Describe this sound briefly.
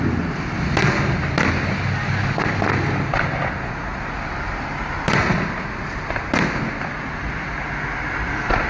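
Aerial fireworks shells bursting, more than a dozen sharp booms at irregular intervals, some in quick pairs, over a steady low background rumble.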